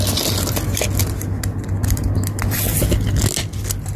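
Close scratching and rustling handling noise with a few sharp clicks, the loudest about three and a half seconds in, as a tape measure, pencil and handheld camera are handled.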